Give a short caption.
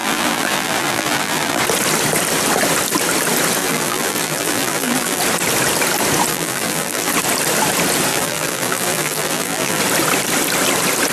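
A knife chopping into bamboo stalks.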